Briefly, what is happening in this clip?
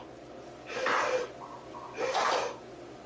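Cats pawing and rummaging at a cardboard box.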